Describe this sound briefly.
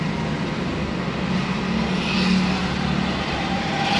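Steady running noise of a road vehicle on the move: engine and tyre noise, even throughout.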